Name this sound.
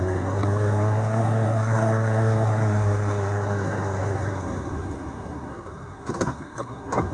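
car engine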